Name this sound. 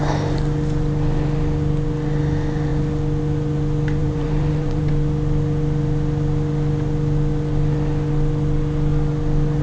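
plastic tubes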